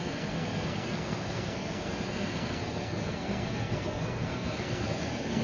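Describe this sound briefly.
Wide belt sander running with a steady mechanical drone: a low rumble with a faint, thin high whine above it.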